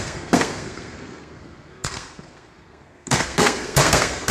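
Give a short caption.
Consumer fireworks going off close by in rapid runs of sharp bangs and crackles.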